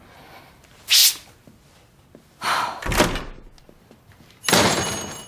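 Three separate knocks and thuds: a short sharp knock about a second in, a heavier, deeper thud around two and a half seconds in, and another bang about four and a half seconds in that dies away over about a second.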